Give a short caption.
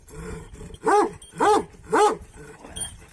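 Kangal dog barking during rough play.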